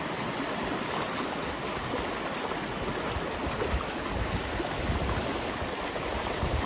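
Shallow rocky river rushing over small rapids: a steady rush of water.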